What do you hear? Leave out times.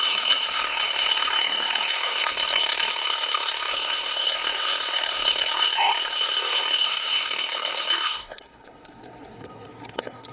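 Antique French alarm clock ticking steadily with a few handling clicks.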